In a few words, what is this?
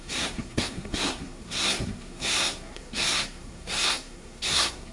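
plastic wrap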